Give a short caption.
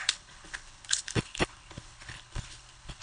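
Small paper and chipboard embellishments being handled and pressed down on a cutting mat: scattered soft clicks, taps and rustles.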